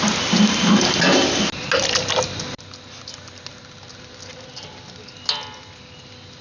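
Groundnut oil sizzling and crackling on a hot iron griddle over a wood fire, with a sharp click about two seconds in. The sizzle cuts off abruptly about three seconds in, leaving a quiet background broken once by a short sharp sound.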